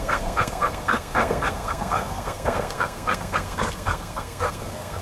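Cocker spaniel panting quickly and faintly, about three to four breaths a second, trailing off near the end.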